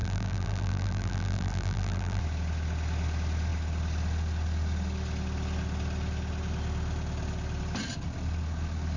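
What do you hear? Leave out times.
Cat 277B skid steer's four-cylinder diesel engine running steadily.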